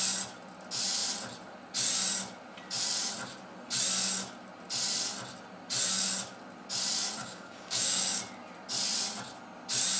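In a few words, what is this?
servo motor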